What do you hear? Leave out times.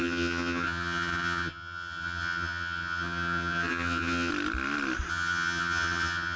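Suzuki motocross bike engine ridden on a dirt track, revving up and down through the gears with its pitch rising in several long pulls.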